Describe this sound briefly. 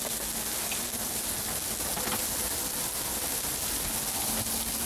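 Egg, bean sprouts and bacon frying on a hot oiled flat-top griddle: a steady, loud sizzle.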